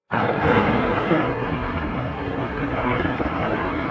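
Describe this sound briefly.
Sea waves breaking and washing against concrete tetrapod blocks of a breakwater, a steady surf noise with wind on the microphone.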